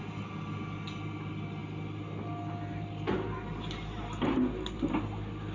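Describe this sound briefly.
Tata Hitachi hydraulic excavator's diesel engine running steadily while it digs, with sharp knocks and clanks from the bucket and arm.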